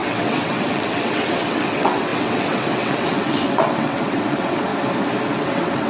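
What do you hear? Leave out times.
Steady rushing noise of a commercial kitchen, from lit gas burners and ventilation.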